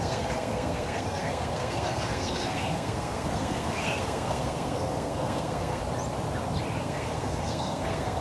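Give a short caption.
Many short, faint calls of wild birds scattered over a steady low background noise.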